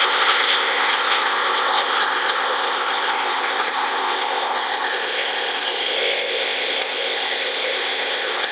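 Ninja air fryer running: a steady fan whir as the chicken leg quarters cook inside.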